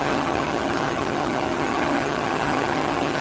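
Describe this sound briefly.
Electric blower fans of two inflatable tube men running steadily, a constant rush of air driving the flailing tubes.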